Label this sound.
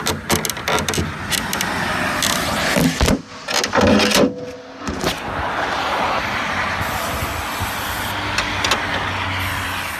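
car door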